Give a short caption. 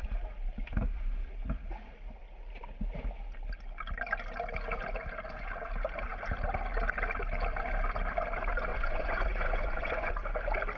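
Rushing, bubbling water heard underwater as a swimmer strokes and kicks through the pool, with a steady low hum underneath.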